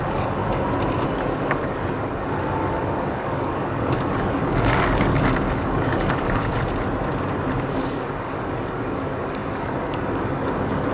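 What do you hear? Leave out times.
Car driving on city streets: steady engine and tyre road noise.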